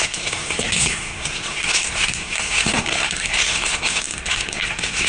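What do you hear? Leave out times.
Plastic mailer bag crinkling and rustling in irregular short crackles as it is cut open with scissors and pulled apart by hand.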